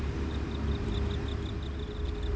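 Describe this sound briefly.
Outdoor ambience.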